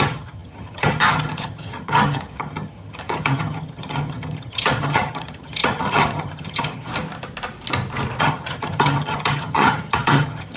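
Irregular clicks, taps and rubbing from a small metal speaker-terminal plate and its wires being handled and fitted into an amplifier's rear panel.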